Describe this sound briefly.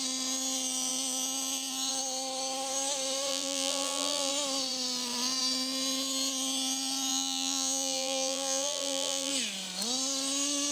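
HSP 1/8 Bazooka RC buggy's PT21-P3 .21 two-stroke nitro engine running hard at high revs, a steady high-pitched note. The pitch dips briefly several times as the throttle is eased off and opened again.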